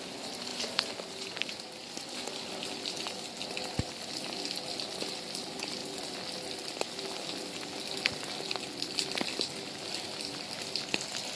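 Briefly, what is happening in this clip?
Rainwater runoff flowing over a muddy dirt road and grass.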